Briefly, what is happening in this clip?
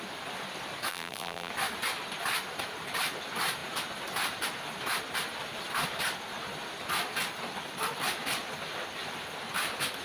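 A knife chopping through a banana tree stem into slices, many crisp strokes in quick irregular runs of two or three, over a steady hiss.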